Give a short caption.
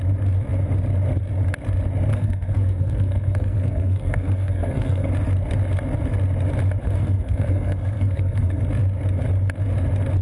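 Steady, loud low rumble of road vibration and wind noise picked up by a seat-post-mounted GoPro Hero 2 on a moving bicycle, with faint small rattles over it.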